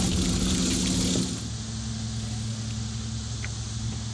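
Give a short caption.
Boat outboard motor running steadily at low speed, a constant low hum.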